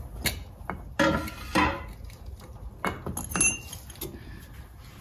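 A handful of light metallic clinks and knocks from metal parts being handled, one of them ringing briefly about three and a half seconds in.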